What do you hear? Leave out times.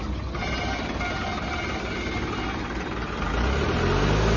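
New Holland 5620 tractor's diesel engine running.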